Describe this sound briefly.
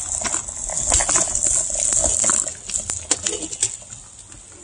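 Smelting furnace firing a crucible of copper matte and flux.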